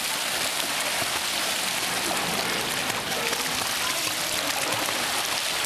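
Children kicking and splashing in a swimming pool: a steady, unbroken wash of churning, splashing water.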